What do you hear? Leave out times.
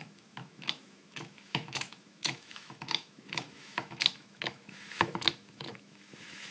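A homebuilt juicer and apple grinder being worked.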